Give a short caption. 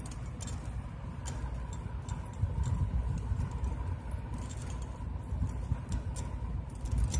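Plastic basket-weaving wire rustling and clicking as strands are pulled through and knotted by hand, a stream of small irregular clicks over a low steady rumble.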